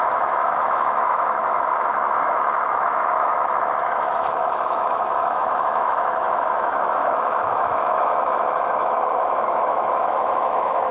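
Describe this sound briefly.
RC Land Rover pickup running a steady, engine-like idle that holds at an even level throughout.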